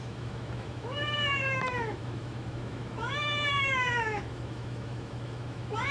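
Calico cat meowing three times, each drawn-out meow about a second long and falling slightly in pitch, the last starting near the end. These are the complaints of a wary, half-tame cat being held on the lap of someone it is not used to.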